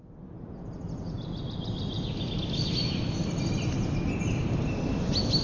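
Forest ambience fading in: a steady low rushing noise with small birds chirping and trilling high above it.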